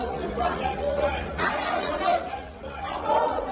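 Many voices talking at once: a crowd of students chattering.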